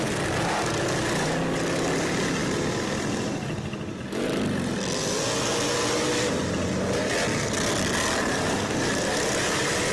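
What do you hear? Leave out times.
Engines of several modified racing lawn tractors running hard and revving, their pitches rising and falling as they race around the track.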